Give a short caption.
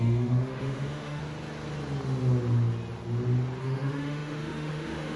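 Pickup truck's engine revving hard during a burnout, spinning its rear tyres.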